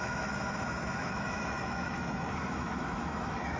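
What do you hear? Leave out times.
Toilet fill valve open and letting water into a five-gallon plastic bucket: a steady, unbroken hiss of running water as the bucket fills.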